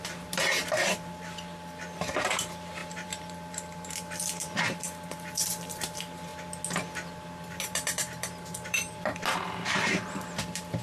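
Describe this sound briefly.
Chef's knife cutting on a cutting board.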